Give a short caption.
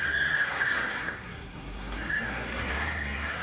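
Car tyres squealing in long stretches, with short breaks, as a car drifts round on asphalt, over the low sound of its engine under load.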